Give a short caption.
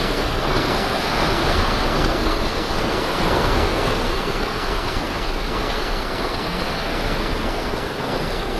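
Steady wash of sea surf on shore rocks.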